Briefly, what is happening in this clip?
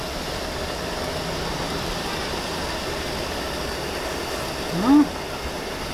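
Metal pot steamer at a full boil, its water and steam giving a steady rushing hiss and rumble under the pan.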